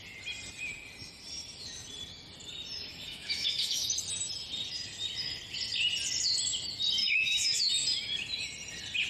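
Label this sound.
birds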